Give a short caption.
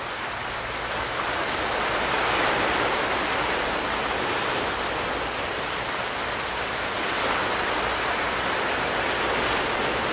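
Sea waves washing onto the shore.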